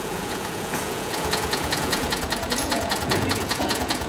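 Sailmaster 366-76-12 heavy-duty industrial zig-zag sewing machine stitching sailcloth: a fast, even clatter of needle strokes that gets louder and sharper about a second in.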